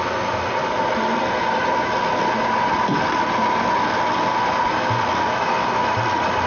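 Electric dough-kneading machine running steadily with a whine, kneading wheat flour and water into chapati dough. A single short knock about three seconds in.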